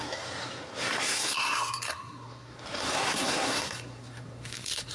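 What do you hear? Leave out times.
Paper rustling and crinkling in a series of irregular bursts over a faint, steady low hum.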